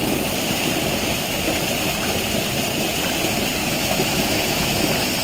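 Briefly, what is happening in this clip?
Steady rush of fast, turbulent water flowing down a narrow concrete-lined canal.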